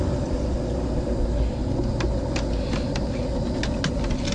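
Tritoon pontoon boat's outboard motor running steadily at low speed as the boat moves off, with wind buffeting the microphone. A few light clicks near the end.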